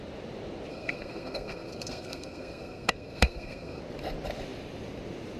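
Colorado River rapids rushing steadily, with two sharp knocks about three seconds in and a few faint ticks.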